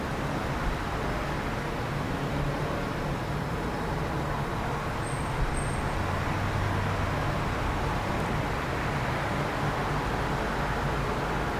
A recording from within Michael Heizer's monumental earthwork 'Levitated Mass' at LACMA.